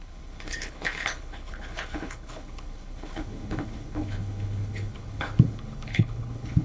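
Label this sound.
fishing reel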